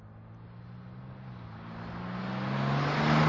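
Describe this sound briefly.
BMW M3 Competition's S58 twin-turbo straight-six on its stock exhaust, revved in short blips while parked, each a quick rise and fall in pitch.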